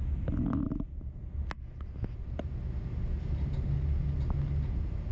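Stratasys F170 3D printer running while it loads and purges ABS material: a steady low hum from its fans and drives, with a short louder burst about half a second in and a few sharp clicks after it.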